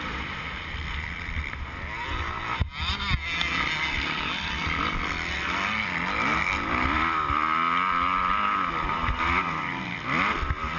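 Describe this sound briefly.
Motocross bike engine revving hard, its pitch rising and falling over and over as the rider works the throttle and shifts, with wind buffeting the bike-mounted camera's microphone.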